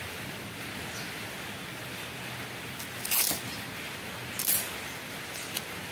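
Black adhesive tape being pulled off its roll: two short, loud ripping sounds about a second and a half apart, followed by a few faint clicks.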